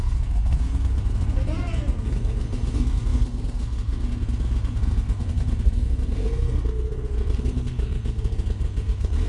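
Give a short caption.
Rotax 800 two-stroke snowmobile engine idling just after a cold start, its revs wavering up and down.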